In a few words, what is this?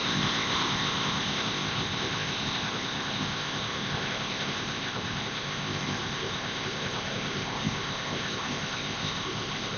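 rain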